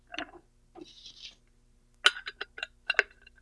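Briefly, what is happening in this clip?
Small, scattered metal clicks and taps of an open-end wrench being fitted to the bell crank bolt of a Dillon powder measure to tighten it, with brief handling rustles.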